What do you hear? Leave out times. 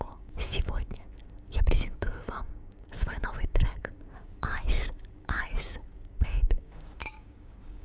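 A woman whispering close into a studio microphone, ASMR-style, in short breathy phrases.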